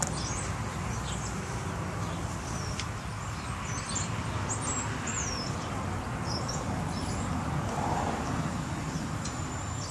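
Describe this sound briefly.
Steady low rumble of outdoor background noise, with small birds chirping now and then in short high calls.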